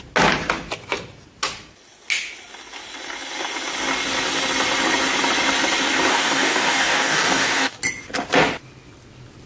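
Stainless steel electric kettle: a few clicks as it is closed and set on its base, then the steady hiss of the water heating, swelling slowly for about five seconds before stopping abruptly. Two more clicks follow, then hot water poured faintly into a mug.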